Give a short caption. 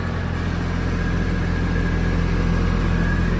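Bobcat T450 compact track loader's 61.1 hp Tier 4 diesel engine running steadily at idle.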